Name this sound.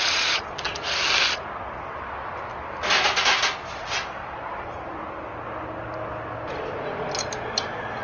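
impact driver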